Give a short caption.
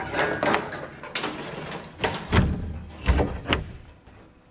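A wooden shipping crate being opened by hand: a string of sharp clicks and knocks from the lid and its fittings.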